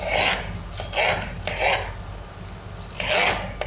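Kitchen knife slicing through green bell peppers on a cutting board: about five short rasping strokes, unevenly spaced, over a steady low hum.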